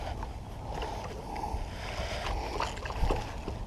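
Steady low rumble with faint water movement as a hooked catfish thrashes at the surface beside a boat, and a few small knocks.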